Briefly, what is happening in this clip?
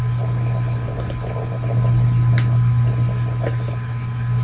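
Steady low electrical hum with two faint high steady tones over it and a few faint scattered clicks: background hum of a computer recording setup.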